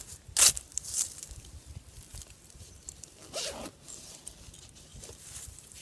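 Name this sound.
footsteps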